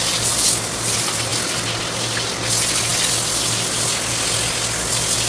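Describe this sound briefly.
Water from a hand-held hose shower head spraying onto a dog's wet coat and splashing on a tiled floor: a steady hiss of running water, with a steady low hum underneath.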